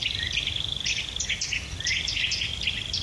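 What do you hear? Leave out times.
Birds singing in short repeated high phrases.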